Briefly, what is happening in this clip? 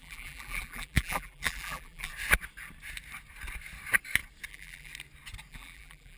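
Irregular knocks and rubbing of handling noise on the camera, over a faint steady murmur.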